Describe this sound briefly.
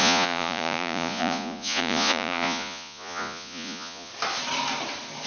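A long-handled tool scraping ash and embers across the floor of a wood-fired brick bread oven. Several rough scraping strokes.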